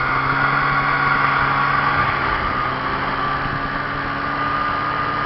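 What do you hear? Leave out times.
Snowmobile engine running steadily as the sled travels along a snow trail.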